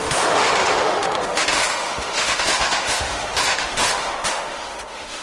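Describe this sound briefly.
Heavy gunfire: rapid automatic bursts mixed with rifle shots, near continuous with a few short lulls.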